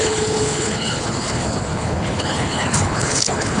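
Outdoor wind noise with a faint steady motor tone from a passing model airplane that fades out about a second in. A few faint bird chirps come a little past halfway, and there is a sharp click near the end.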